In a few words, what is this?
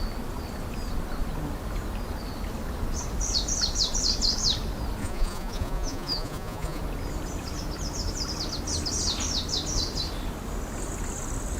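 bird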